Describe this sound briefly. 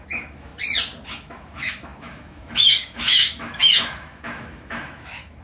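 Sun conures giving short, sharp squawks and chirps in quick runs of several during mating, with a couple of brief whistled glides.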